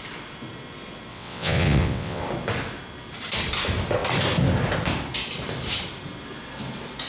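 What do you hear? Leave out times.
Fencers' feet thumping and stamping on a wooden floor, mixed with sharp clashes of rapier and dagger blades.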